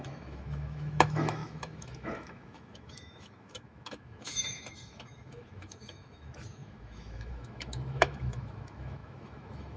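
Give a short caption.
A hand tool clicking and tapping against metal engine parts while a fastener is worked on, in scattered light ticks with a few sharper knocks.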